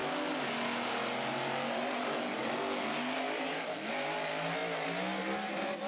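Two monster trucks racing side by side, their big engines revving hard, pitch rising and falling through the run, with brief drops in loudness near the end as the trucks go airborne over a jump.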